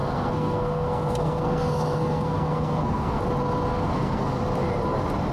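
Steady road and traffic noise from a moving car driving close beside a tractor-trailer. A steady whine runs through it and stops about four and a half seconds in.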